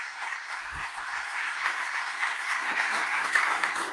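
Audience applauding, an even clatter of many hands that grows a little louder.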